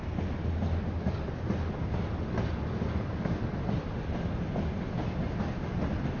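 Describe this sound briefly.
Freight train rolling past, its wagon wheels clattering steadily over the rail joints.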